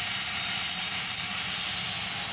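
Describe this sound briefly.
A WestJet Boeing 737-800's twin CFM56-7B turbofan engines at takeoff thrust through the takeoff roll and liftoff.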